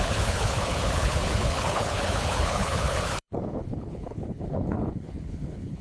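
Fast-moving floodwater rushing in a steady noisy wash, with wind buffeting the microphone. It cuts off abruptly about three and a half seconds in, giving way to quieter, duller outdoor noise.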